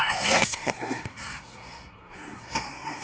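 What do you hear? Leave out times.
A mouth-suction nasal aspirator drawing mucus from a baby's nostril.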